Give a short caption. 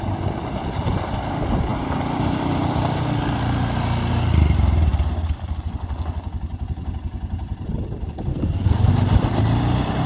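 2014 Arctic Cat ATV engine running as the quad is ridden, its note rising and falling with the throttle several times.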